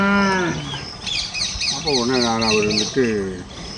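A calf mooing twice in long, steady calls. The first is already sounding and ends about a second in; the second starts about two seconds in and lasts about a second and a half.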